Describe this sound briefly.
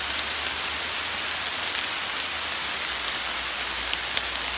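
Steady rain falling.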